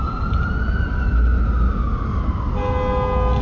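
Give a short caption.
Emergency vehicle siren in a slow wail.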